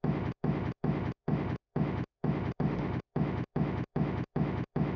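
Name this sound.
noise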